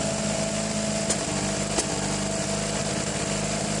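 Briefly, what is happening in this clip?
1959 Fiat 500's 479 cc air-cooled twin-cylinder engine, freshly rebuilt with a new camshaft and lifters, running on a test stand. It runs pretty rough.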